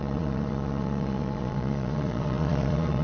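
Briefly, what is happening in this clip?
Cammed LS V8 with long-tube headers in a Chevy Silverado single cab, heard from inside the cab under acceleration.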